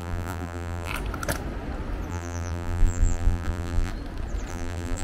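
A small bird calling in two short runs of about four quick, high, falling chirps, over a steady low rumble of wind on the microphone and a few light ticks.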